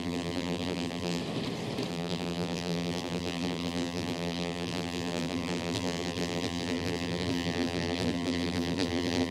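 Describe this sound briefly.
OO gauge model goods train running: the locomotive's motor and the wagon wheels rolling over the track make a steady rumble.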